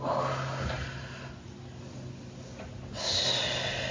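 A woman breathing hard through the effort of holding a one-legged yoga balance pose. There are two audible breaths: one at the start lasting about a second and a half, and a sharper, brighter one about three seconds in. A faint steady low hum runs underneath.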